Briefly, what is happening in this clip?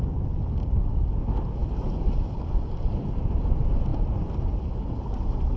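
Wind buffeting the microphone over water rushing and splashing against the hull of a raceboard windsurfer sailing through chop.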